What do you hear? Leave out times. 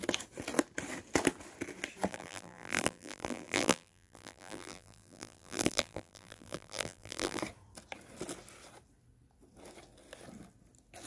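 Scissors cutting open a cardboard shipping box along its taped seam: irregular snips and scrapes, with packing tape tearing and cardboard rustling.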